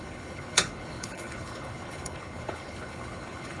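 Curry goat boiling in a stainless steel pan, a steady bubbling with a few faint ticks, and one sharp click of the metal spoon against the pan a little under a second in.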